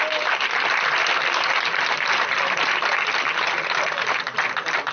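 Crowd clapping densely in a cinema hall, right after a chanted anthem ends; the last sung note fades out in the first half second.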